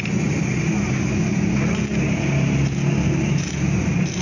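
A steady low hum throughout. Near the end come short, sudden crackles from arc welding on a motorcycle's steel kick-start lever.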